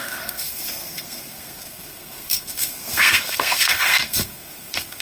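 Small craft scissors snipping twine ends, with hands rustling the twine and paper: a few sharp clicks and short rustles in the second half after a quiet start.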